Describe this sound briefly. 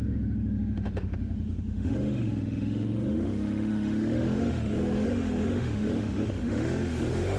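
Can-Am Outlander XMR 850 ATV's V-twin engine, revving up and down over and over as it is ridden.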